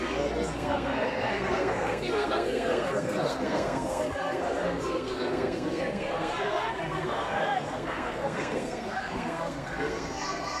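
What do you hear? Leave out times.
Crowd chatter: many people talking at once, their voices overlapping so that no single voice stands out.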